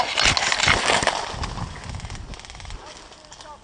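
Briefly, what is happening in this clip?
Airsoft electric gun firing on full auto.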